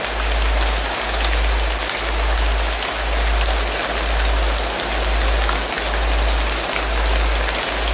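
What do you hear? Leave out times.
Steady rain falling, a fine pattering over an even hiss.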